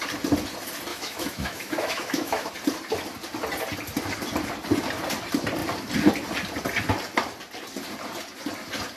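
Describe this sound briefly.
A group of pigs feeding from pans of wet mash made of feed, soy hulls and whey: steady chomping and slurping mixed with many short grunts.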